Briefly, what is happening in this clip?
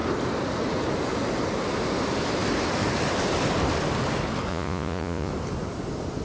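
Ocean surf breaking and washing in and out around the feet in shallow whitewater, with wind on the microphone.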